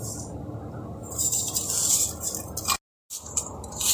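Steady low background hum with soft rubbing and handling noises as fingers work a new driveshaft oil seal into the gearbox housing. The sound drops out completely for a moment about two and a half seconds in.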